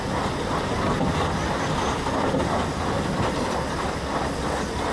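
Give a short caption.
Train running: a steady rail rumble with a few sharp clacks.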